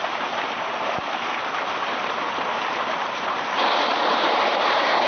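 Hailstorm: hailstones and rain pelting down in a dense, steady hiss. It gets suddenly louder and brighter about three and a half seconds in.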